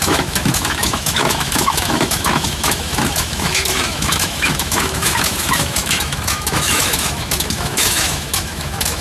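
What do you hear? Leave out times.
Antique belt-driven stone crusher running, with a dense, continuous clatter of rock cracking and rattling through the jaws and chute over a steady low hum of the machinery, and a shovel scraping up crushed gravel.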